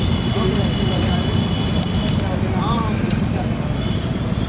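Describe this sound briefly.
Street and traffic noise: motorcycles and other vehicles running and passing at a checkpoint, a steady low rumble with indistinct voices in the background.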